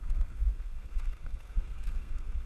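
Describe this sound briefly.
Wind buffeting a helmet-mounted camera's microphone on a moving mountain bike, a heavy low rumble, with tyre noise on a rocky dirt trail and scattered knocks and rattles from the bike over the stones.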